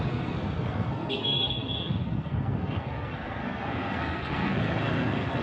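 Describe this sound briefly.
Road traffic passing steadily, with vehicle horns tooting.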